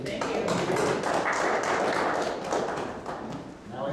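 An audience applauding, a dense patter of many hands clapping. It swells in the middle and dies away near the end.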